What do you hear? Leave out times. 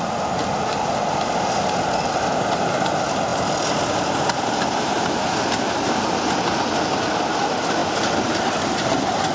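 British Rail Class 45 'Peak' diesel locomotive.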